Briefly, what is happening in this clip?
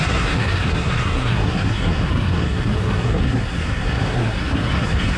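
Steady road and engine rumble from a vehicle driving along a street.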